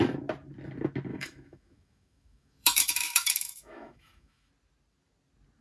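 Hard plastic housing of a Soundbot SB510 shower speaker being handled and pulled apart: scraping and knocking for the first second and a half, then a brief rattling clatter of hard parts about three seconds in.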